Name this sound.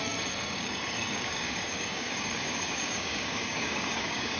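freight train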